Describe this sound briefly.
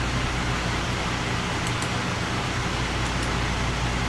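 Steady low hum and hiss of room tone, with a few faint clicks scattered through it.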